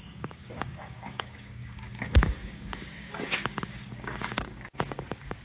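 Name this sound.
footsteps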